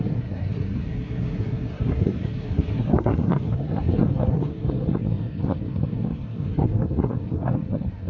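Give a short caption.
Wind buffeting the microphone in irregular gusts, a continuous low rumbling noise.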